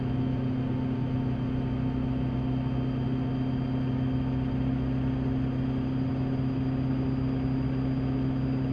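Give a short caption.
Rotorway kit helicopter's engine and rotors heard from inside the cockpit in steady flight: a constant droning hum made of two steady low tones, with no change in pitch or power.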